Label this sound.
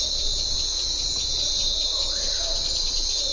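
insects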